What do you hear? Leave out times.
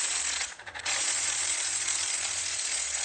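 Small cordless impact wrench hammering as it drives the threaded rod of a coil spring compressor, compressing a strut's coil spring.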